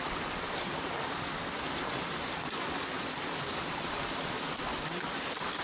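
Carrots, garlic, onion and ginger sautéing in hot oil: a steady sizzle with scattered pops, one sharper pop about four and a half seconds in.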